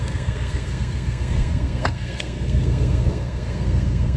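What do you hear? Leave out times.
Wind rumbling steadily on the microphone while a spinning reel is wound in.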